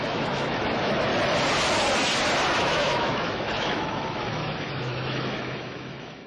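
A tank driving past close by, with engine and tracks. The noise swells to a peak about one and a half to two and a half seconds in, then fades away.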